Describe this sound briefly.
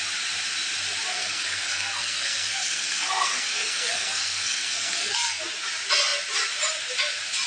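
Chicken pieces deep-frying in a wok of hot oil: a steady, loud sizzle throughout.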